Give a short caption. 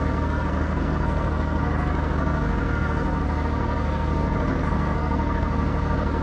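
An engine running steadily aboard a car ferry, a deep, even drone that holds the same pitch throughout.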